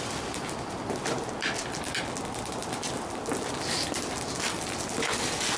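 Bouncy ball burning, crackling: a steady hiss with scattered, irregular sharp crackles and pops.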